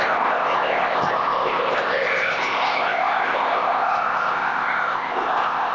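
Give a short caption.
Gym crowd chatter, many voices at once, with a basketball bouncing on the hardwood court.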